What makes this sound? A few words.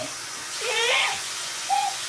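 squeal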